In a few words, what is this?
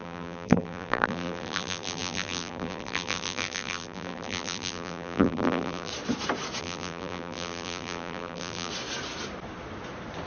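wire brush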